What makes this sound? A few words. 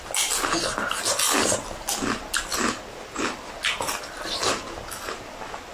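chewing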